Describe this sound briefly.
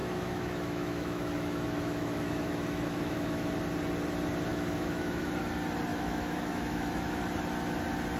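Mercury 175 hp outboard, fitted with a 200 hp engine computer, running steadily at cruising speed on plane, about 29 mph, with wind and water rush.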